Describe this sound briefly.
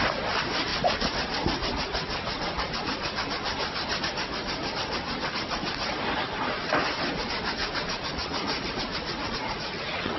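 Fingertips kneading and rubbing a person's scalp through the hair in a scalp massage, making a fast, even, scratchy rustle with a few louder taps.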